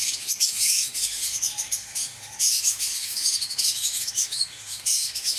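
Many small cage birds chirping rapidly and continuously in high-pitched bursts, over a steady low hum.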